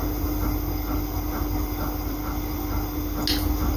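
Fingers pulling apart and separating oiled natural hair close to the microphone: a faint rustling with soft scattered ticks and one short crisp rustle near the end, over a low steady hum.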